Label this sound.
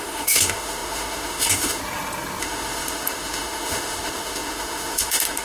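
hand file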